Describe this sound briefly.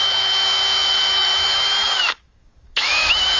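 Electric drill boring a hole into a thick wooden board in two runs.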